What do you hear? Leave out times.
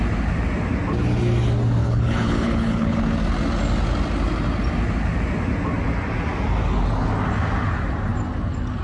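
Diesel engine of a Caterpillar 313C tracked excavator running as it digs soil.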